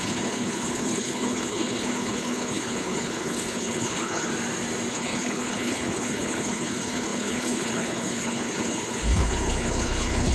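Steady machine-shop drone of running machinery, a constant hum under an even noise, with a few dull low bumps near the end.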